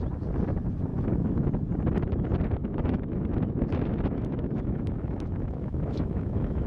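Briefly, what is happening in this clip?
Wind buffeting the microphone: a steady low rumble with frequent short gusts.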